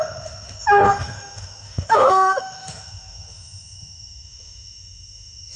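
Black and tan coonhound barking: a bark trailing off at the start, another about a second in, and a longer, drawn-out one about two seconds in. After that the dog goes quiet and a steady high trilling of night insects carries on.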